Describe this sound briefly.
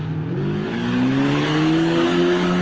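Ferrari sports car engines as the cars drive past one after another.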